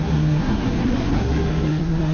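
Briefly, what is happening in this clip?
A loud, steady droning hum with a low buzz underneath, like a motor or fan running.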